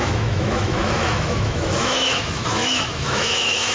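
Mega truck's engine at full throttle on a dirt drag run, with a heavy low rumble. From about halfway the engine's pitch rises several times in quick succession.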